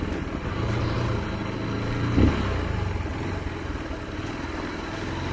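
Honda XR trail motorcycle's single-cylinder engine running under load as it is ridden up a snowy off-road track, its pitch rising and falling with the throttle.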